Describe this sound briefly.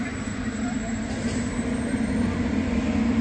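Electric ducted-fan RC model jet running, a thin high whine over a steady rushing noise.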